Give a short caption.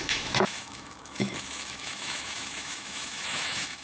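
Foil seasoning sachet crinkling as it is squeezed out over a paper instant-noodle cup.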